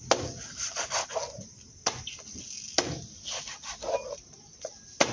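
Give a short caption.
A large kitchen knife chopping crispy air-fried pork belly on a plastic cutting board.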